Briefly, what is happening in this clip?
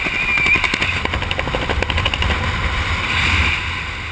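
Wind rushing over the microphone of a skydiver's camera under an open parachute canopy.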